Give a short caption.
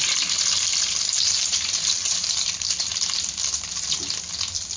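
Egg-dipped, bread-crumb-coated mutton kababs deep-frying in hot oil in a kadai.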